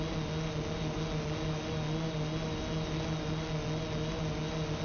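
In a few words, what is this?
drone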